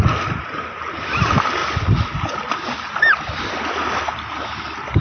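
Shallow sea water splashing and sloshing as a child wades and kicks through it, in irregular surges. Two or three short high-pitched squeaks come through along the way.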